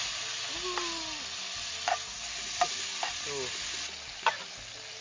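Pieces of spotted dove meat sizzling in hot oil in a frying pan, a steady hiss that eases a little about four seconds in. A few short knocks are heard along with it.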